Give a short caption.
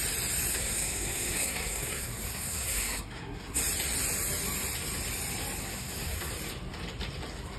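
Bob Cat rodent repellent aerosol can spraying into a car's engine bay.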